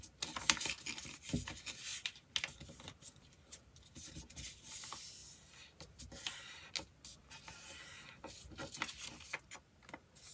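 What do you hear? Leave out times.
A sheet of A4 paper being folded by hand into a paper airplane: faint, intermittent rustling and rubbing as the folds are pressed and creased with the fingers, with scattered short clicks and taps.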